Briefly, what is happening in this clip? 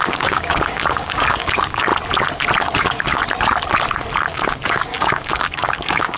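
A small dog lapping water from the trough of a handheld travel water bottle.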